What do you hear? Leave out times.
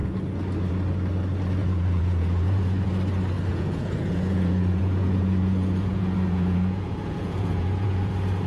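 Tracked rice combine harvester running at close range.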